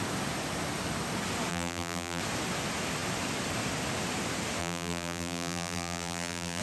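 A rain-swollen forest brook rushing down a rocky cascade, a steady, even rush of white water.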